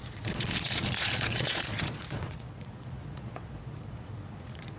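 Trading-card pack wrapper crinkling and tearing as a pack is opened, for about two seconds starting half a second in, then faint handling of cards.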